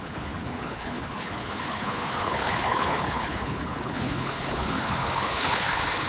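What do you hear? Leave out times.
East Midlands Railway Class 170 Turbostar diesel multiple unit running over a level crossing at low speed.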